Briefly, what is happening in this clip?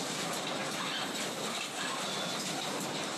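Robotic assembly cell running, with Fanuc delta picking robots and the assembly machine handling plastic parts and metal pins. It makes a steady, dense clatter of quick clicks and knocks over a constant hiss.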